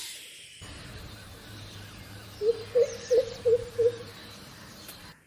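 Greater coucal calling: a run of five deep, low hoots in quick succession, about three a second, over a steady background hiss.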